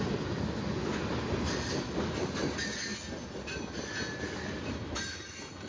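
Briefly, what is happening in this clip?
Freight cars rolling past on the rails: a steady heavy rumble of wheels.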